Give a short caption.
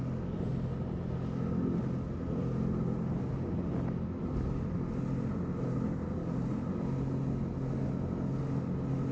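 Personal watercraft engine running steadily under way, with wind and water noise.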